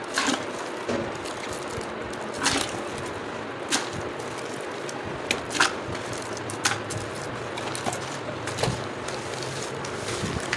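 Small cardboard juice boxes being handled and dropped one by one into a bucket of water, with crinkling from a plastic bag: irregular light knocks and crinkles, about eight of them, over a steady background hiss.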